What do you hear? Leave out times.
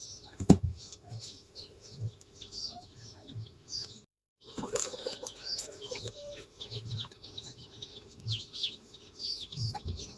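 Many small birds chirping continuously in a busy chatter, over close crinkling and rustling of banana leaf and plastic ribbon being folded by hand.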